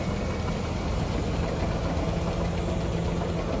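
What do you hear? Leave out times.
Large crawler bulldozer's diesel engine running with a steady low drone as the dozer works over broken rock.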